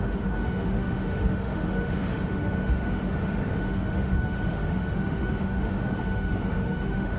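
Boeing 737's jet engines at low taxi power, heard inside the passenger cabin: a steady rumble with a few held tones over it.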